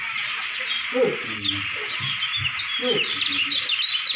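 Caged kecial kuning (Lombok white-eye) singing in quick runs of high, thin chirps and short trills, busiest near the end.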